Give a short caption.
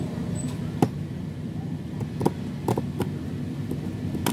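Scissors cutting through glued wooden ice cream sticks: a dozen or more sharp cracks at irregular intervals as the blades snap through the wood, over a steady low rumble.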